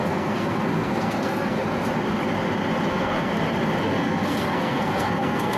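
A JR East 701-series electric train running along the track, heard from inside the driver's cab: a steady rumble of wheels on rail with a faint whine.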